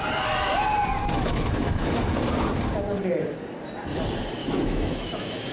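Roller coaster ride sound: a dense rush of wind with riders' voices, including a held shout about half a second in, as the floorless dive coaster drops. The rush falls away about two and a half seconds in, leaving quieter voices.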